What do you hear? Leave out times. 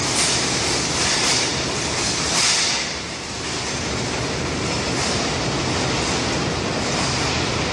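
R32 subway train pulling out of the station.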